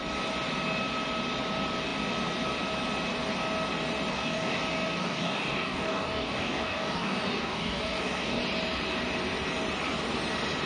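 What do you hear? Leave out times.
Steady noise of jet airliners on an airport apron.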